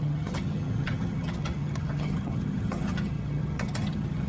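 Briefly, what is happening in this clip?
Scattered light clicks and rattles of a wiring harness and its plastic connectors being handled and laid into a car's engine bay, over a steady low hum.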